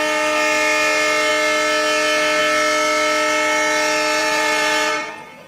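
WDM3D diesel locomotive's air horn sounding one long, loud, steady blast of several notes together, stopping about five seconds in.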